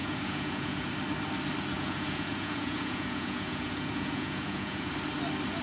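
Steady low mechanical hum with a faint, constant high-pitched whine above it, unchanging throughout, with no distinct knocks or clicks.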